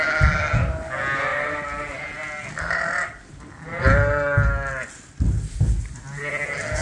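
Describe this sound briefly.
A flock of sheep, ewes and lambs, bleating over and over at feeding time, many calls overlapping, each with a quavering, wavering pitch.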